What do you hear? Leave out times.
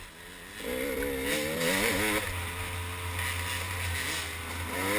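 Dirt bike engine running under load.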